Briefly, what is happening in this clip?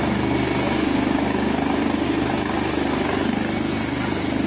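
Turbine helicopter running on the ground and taking off.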